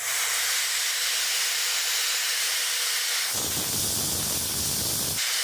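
Compressed air blasting steadily out of a small copper line, the chip-clearing air feed on a milling machine: a loud hiss. About three seconds in, a finger is held in the stream and the hiss turns rougher, with a low rumble, for about two seconds.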